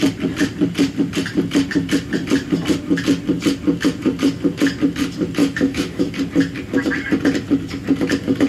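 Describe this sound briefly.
Battery-powered Chubby Puppies toy walking on the table.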